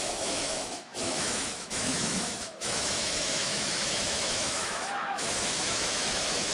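Loud steady hiss of pressurised gas jetting from fire extinguishers used as thrusters on a spinning cart. The hiss breaks off briefly a few times and restarts each time.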